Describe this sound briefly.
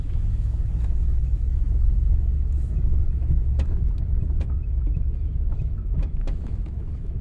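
Vehicle engine and tyre noise heard from inside the cabin while driving on a wet dirt track: a steady low rumble with scattered clicks and knocks from the bumpy ground.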